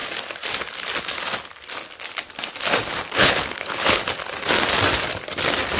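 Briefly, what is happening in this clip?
Thin clear plastic polybag crinkling and crackling irregularly as it is handled and pulled open.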